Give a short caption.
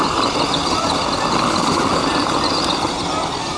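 Radio-controlled scale truck's motor and drivetrain running as its tyres spin and churn through deep snow, with a couple of sharp clicks.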